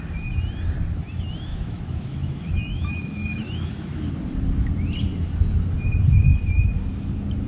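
Wind noise on the microphone, with repeated short bird calls over it: upward-sweeping chirps and brief level whistles every second or two.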